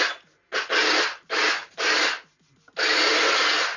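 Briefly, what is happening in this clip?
Electric drive motors and plastic gearboxes of a 1/16 RC Tiger tank whining as it moves across a wooden floor in stop-start runs.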